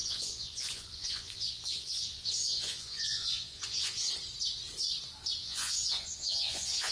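Small birds chirping in the morning: a steady run of short, high notes that fall in pitch, a few each second, heard faintly.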